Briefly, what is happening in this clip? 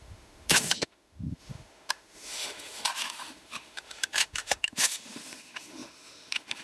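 Suppressed FN15 rifle in .300 Blackout, fitted with a Gemtech ONE suppressor, firing 220-grain subsonic rounds.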